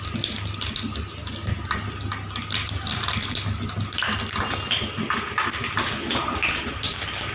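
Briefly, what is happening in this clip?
Cooking oil heating in a small tempering pan on a gas burner.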